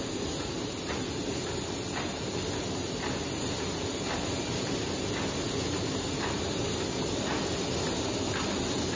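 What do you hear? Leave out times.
HBJ-D800 paper hamburger box forming machine running.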